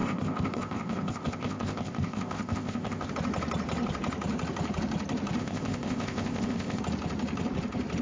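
An old stationary engine running steadily, with a rapid, even beat.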